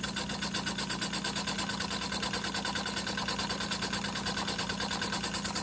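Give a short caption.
Toy model steam engine running steadily.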